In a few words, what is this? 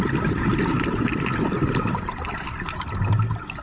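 scuba regulator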